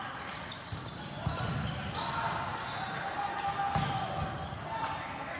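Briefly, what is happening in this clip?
Indoor volleyball play in a large, echoing hall: the ball being struck and bouncing at intervals, short shoe squeaks on the court, and players' voices calling out across the rallies.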